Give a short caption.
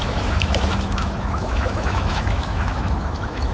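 Mallard ducks on the water giving occasional short quacks over a steady low rumble.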